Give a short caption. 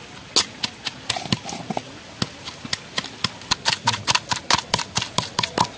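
Wooden pestle pounding red chillies in a stone mortar.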